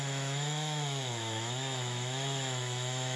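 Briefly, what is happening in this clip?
Huztl MS660-clone two-stroke chainsaw running at full throttle under load while milling a cherry log.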